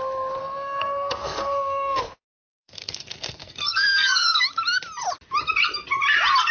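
A long, steady high-pitched squeal held for about two and a half seconds over rustling paper as an envelope is torn open. After a sudden cut, two young women shriek and scream with excitement, their voices sweeping up and down in pitch.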